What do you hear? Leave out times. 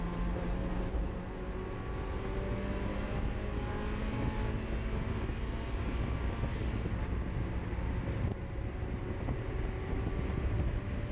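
A race car's engine running hard at speed, heard from inside the stripped cabin. Its pitch climbs slowly and falls back several times, over a heavy rumble of road and drivetrain noise.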